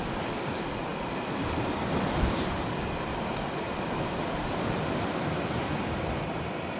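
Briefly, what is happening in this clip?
Ocean surf washing steadily against the shore, with wind gusting on the microphone.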